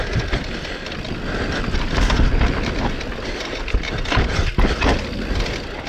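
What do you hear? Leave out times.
Electric mountain bike ridden down a rough trail: tyres rolling over dirt and roots with a low rumble, and frequent knocks and clatters from the bike over the bumps.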